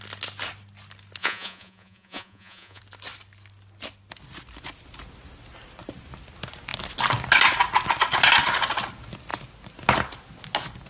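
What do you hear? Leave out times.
Hands stretching, folding and squishing thick slime: a run of sticky clicks, pops and crackles as it pulls apart.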